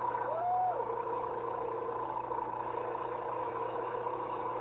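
A 150cc go-kart engine running steadily at idle. A short whistle rises and falls about half a second in, and again at the end.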